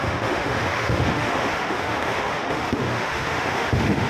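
Festival fireworks going off in a dense, continuous crackle of bursting firecrackers, with two sharper bangs standing out about two and a half and three and a half seconds in.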